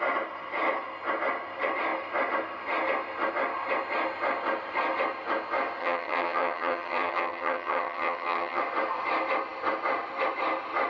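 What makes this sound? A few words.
model locomotive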